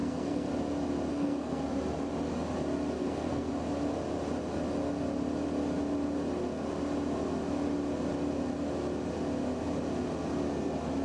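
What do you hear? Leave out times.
A multiple tie tamper, a track ballast tamping machine, running steadily: a continuous, loud mechanical noise from its engine and hydraulic tamping unit, with a steady hum underneath.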